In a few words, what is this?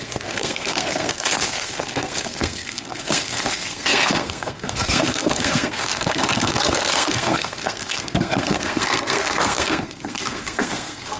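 card packs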